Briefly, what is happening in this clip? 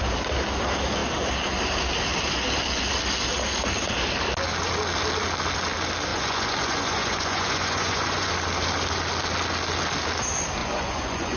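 Steady outdoor hiss of a forest campsite, changing character a few times.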